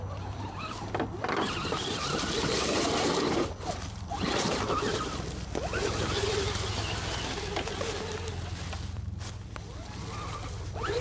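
Axial AX10 Deadbolt RC rock crawler's small electric motor whining as it revs up and down, with its tyres crunching through dry leaves and scrabbling over rocks. The loudest bursts come about one and four seconds in.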